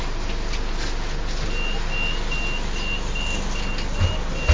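Scania CN280UB city bus's door warning beeper sounding a row of about eight short, even high beeps, about two and a half per second, over the low steady rumble of the idling diesel engine. A sharp low thump comes near the end, as the last beep sounds.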